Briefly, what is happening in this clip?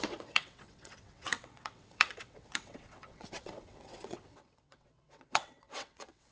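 A CPU cooler being set onto a computer motherboard and pressed down by hand: a scattering of small clicks, taps and rattles of plastic and metal parts.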